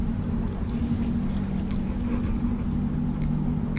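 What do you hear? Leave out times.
An engine drones steadily.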